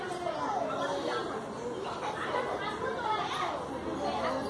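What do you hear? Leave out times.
Several people talking over one another in continuous chatter.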